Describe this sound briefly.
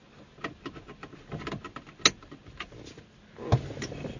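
Light plastic clicks and taps from the dashboard trim around a 9th-generation Honda Accord's hazard button as it is handled and fitted.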